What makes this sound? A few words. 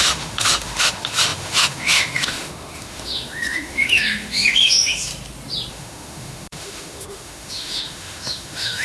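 cheese grater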